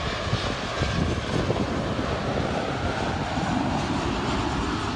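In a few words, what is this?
jet airliner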